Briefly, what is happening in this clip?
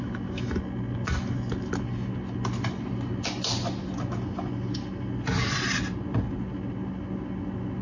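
Beef broth hitting a pan of hot oil.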